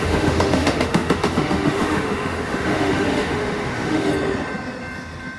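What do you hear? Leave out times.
Grade-crossing bells ring steadily throughout while an Amtrak Capitol Corridor train led by an F59PHI diesel locomotive sounds its horn in the crossing pattern: long, long, short, long.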